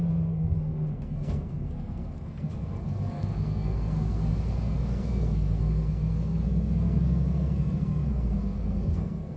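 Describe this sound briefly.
Scania N230UD double-decker bus's five-cylinder diesel heard from inside the passenger saloon while driving, the engine note rising and dropping several times as it pulls through the gears, over a steady road rumble.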